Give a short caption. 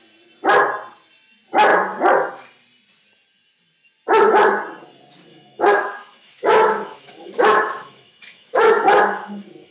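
German Shepherd barking, about a dozen loud barks coming singly and in quick pairs.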